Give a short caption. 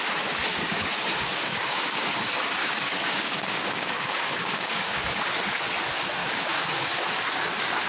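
Heavy rain falling, a dense steady hiss.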